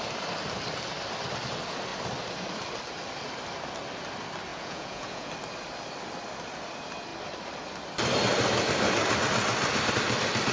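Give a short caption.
Model trains running on a layout: a steady electric motor hum with a faint high whine, and wheels on the track.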